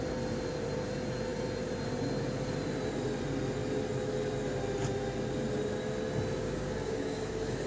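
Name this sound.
electric motor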